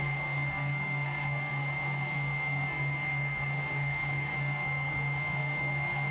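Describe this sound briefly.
Tupolev Tu-134's rear-mounted Soloviev D-30 turbofans heard from inside the cabin: a steady high whine over a low hum.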